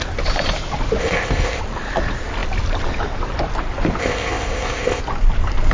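Small fishing boat on the water: a steady low rumble with scattered small clicks and knocks, one sharper click about a second in, and the rumble growing stronger near the end.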